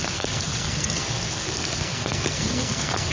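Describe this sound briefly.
Steady rain falling on tree leaves, with frequent sharp drips throughout.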